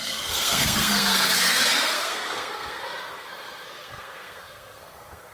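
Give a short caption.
Radio-controlled Ultraflash jet model making a fast, low flyby.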